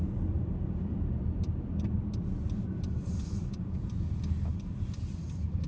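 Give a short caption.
Car driving, heard from inside the cabin: a steady low rumble of engine and tyres.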